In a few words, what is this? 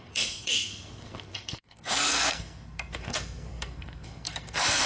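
power drill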